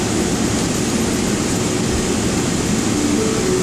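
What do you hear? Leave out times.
Steady cabin noise of an airliner taxiing: a low rumble from the idling jet engines and the rolling aircraft, with the even hiss of the cabin air conditioning.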